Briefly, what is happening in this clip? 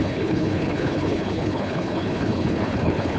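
Freight train cars rolling steadily past a grade crossing, their wheels clattering in a clickety-clack over the rail joints in a loud, unbroken rumble.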